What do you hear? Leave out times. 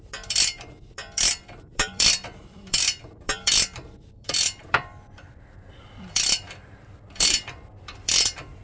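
Hand ratchet wrench clicking on each back-stroke as a stubborn locking nut (no cotter pin) is slowly worked off.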